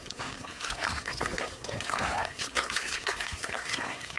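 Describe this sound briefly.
Hands digging and groping in wet river mud and shallow water, with irregular sloshing, squelching and dripping as freshwater clams are pulled out. A few sharp clacks break in.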